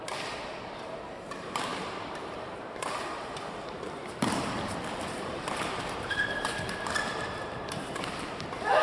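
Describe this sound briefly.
Murmur of voices in a large sports hall, with scattered sharp knocks and taps throughout.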